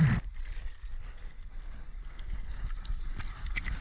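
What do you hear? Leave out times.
Whitewash of a breaking wave churning over and around a housed action camera.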